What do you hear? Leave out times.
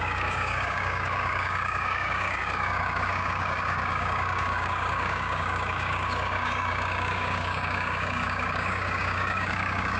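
Farmtrac 60 tractor's diesel engine running steadily under load while it pulls a disc harrow through field soil.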